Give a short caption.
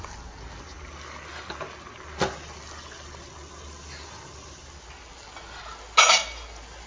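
Plastic instant-noodle packet crinkling and being handled.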